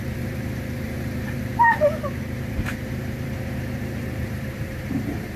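A motor runs steadily at idle, a low even hum. A short high call that bends in pitch comes about two seconds in, and a single click follows about a second later.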